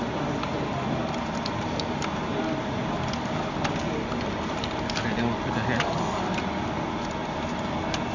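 Scattered light clicks and rustles of fingers handling a flat ribbon cable and the plastic print head carriage, over a steady background hum.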